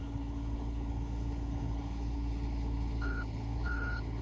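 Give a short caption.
John Deere 35G mini excavator's diesel engine running steadily as the boom and bucket work. A warning beeper sounds faintly and regularly through most of it.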